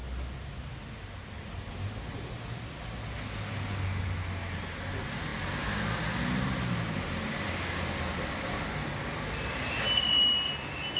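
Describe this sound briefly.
Astra Imperio Metropolitan tram running, its traction motors and running gear humming low.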